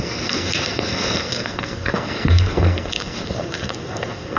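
Close-miked eating: faint wet clicks and smacks of a mouth chewing a soft dessert, with a short low thud about halfway through.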